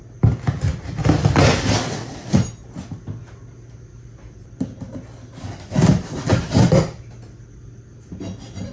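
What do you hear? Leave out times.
A cardboard shipping box being opened.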